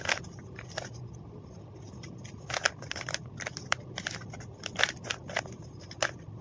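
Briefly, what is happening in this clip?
A 3×3 Rubik's cube turned by hand while its first-layer corners are solved: faint, irregular clicks of the plastic layers snapping round, single or in quick runs of two or three.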